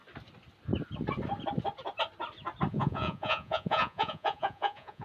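Chickens clucking in a fast, agitated run of short clucks, about five a second, starting about half a second in, as a rooster is chased and caught. Low scuffling thuds from the birds and the man's movements sit underneath the clucking.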